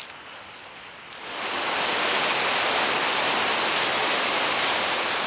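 Footsteps crunching on a gravel path for about two seconds, then a sudden switch to loud, steady rushing of churning white water in river rapids.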